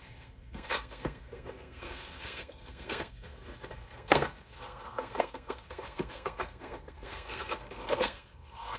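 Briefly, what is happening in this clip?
A mailed package being opened by hand: its packaging rustling and being handled.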